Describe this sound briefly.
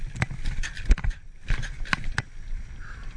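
Mountain bike riding fast down a rough dirt singletrack: tyres running over dirt and rocks, with frequent knocks and rattles from the bike and a steady low rumble.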